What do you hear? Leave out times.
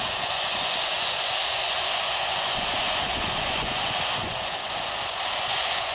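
Steady FM static hiss from a handheld amateur radio transceiver's speaker, open on the SO-50 satellite downlink with no voice coming through.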